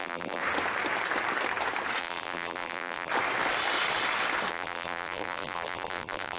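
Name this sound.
applause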